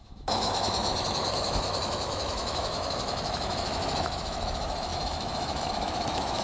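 Accucraft live-steam model of the Beyer Peacock tank locomotive Mannin running on a garden railway: a steady hiss of steam together with wheel and rail noise. It comes in suddenly about half a second in.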